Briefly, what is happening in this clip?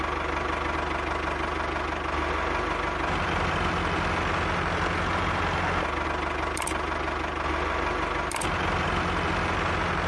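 A motor running steadily.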